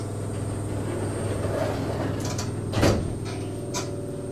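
Shizuoka Railway 1000 series electric train heard from on board, a steady hum with one sharp clunk about three seconds in and a fainter click just after.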